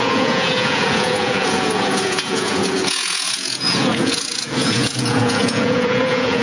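Racing motorcycle engines running, a loud steady din with wavering engine tones, with a short dip in the low rumble about three seconds in.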